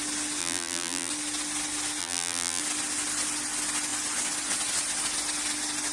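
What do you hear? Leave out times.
Wood hammer mill running and crushing wood chips fed in from a belt conveyor: a loud, steady machine noise with a constant hum underneath.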